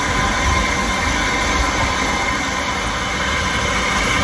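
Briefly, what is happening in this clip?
A train running steadily at a station platform: a constant rumble and hum that does not change.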